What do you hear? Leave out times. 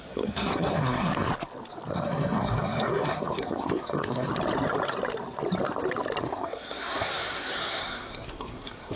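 Scuba regulator breathing underwater.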